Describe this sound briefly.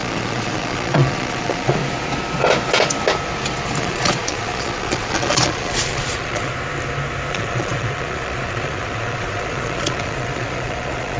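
A steady low hum with several sharp clicks or taps over it.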